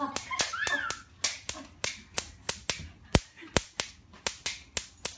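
Electric fly-swatter racket giving off sharp snapping cracks, about three a second, as its grid arcs with the button held; two heavier cracks come a little past the middle. A short cry about half a second in.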